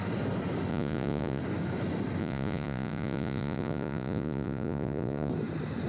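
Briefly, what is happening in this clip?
Heavy diesel engines of Caterpillar D10N bulldozers and a Caterpillar 651E wheel tractor-scraper running under load, a loud steady drone.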